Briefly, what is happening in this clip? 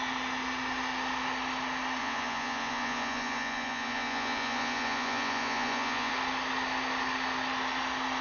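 Heat gun running steadily.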